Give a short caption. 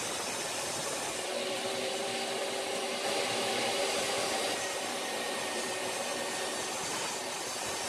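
Table saw running with a steady whine, ripping a eucalyptus hardwood flooring board into thin strips.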